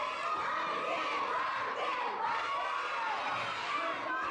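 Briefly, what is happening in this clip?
A crowd of children shouting and cheering together, a team cheer kept up without a pause.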